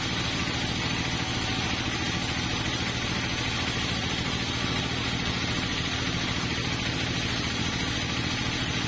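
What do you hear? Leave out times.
Band sawmill running steadily with no wood in the cut: the drive motor drones and the blade spins freely.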